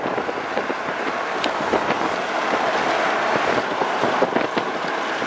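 A large flock of birds calling all at once: a dense, continuous chatter of many short overlapping calls.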